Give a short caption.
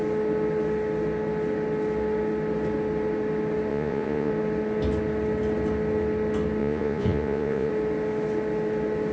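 A steady, unchanging machine hum with a strong, constant pitch, like a motor running. A few faint rustles and knocks come over it as straw is tossed from a cart into the pens.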